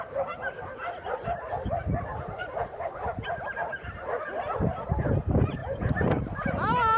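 Dogs yipping and whining throughout, with a longer wavering whine near the end. Low thuds join in from about halfway.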